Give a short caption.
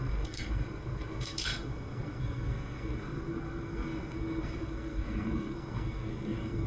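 Light handling clicks of a screwdriver and electrical wire at a plastic light-switch box.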